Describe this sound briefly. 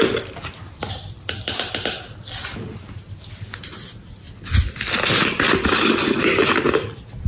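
Small plastic containers and packets rustling, crinkling and clicking as they are handled and emptied over a tray of white slime, with glitter and sequins sprinkled in. The sounds come in separate bursts.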